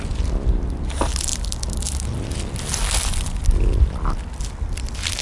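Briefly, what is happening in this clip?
A French bulldog playing with a ball in dry leaves and grass right by the microphone: irregular crunching and rustling of leaves, with the dog's own grunting noises.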